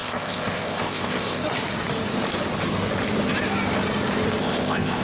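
A runner's quick footfalls on pavement, about three steps a second, over a steady rush of wind and rolling noise. The steps fade out about halfway through as the runner eases off.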